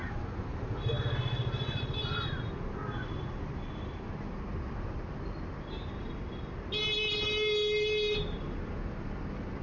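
Busy street traffic with vehicle horns: a honk about half a second in, then a loud horn blast of about a second and a half near six and a half seconds in.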